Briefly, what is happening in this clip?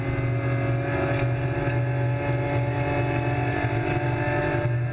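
In-car sound of a BMW E36 325's M50 straight-six racing at full throttle, the engine note climbing in pitch and dropping back at gear changes several times.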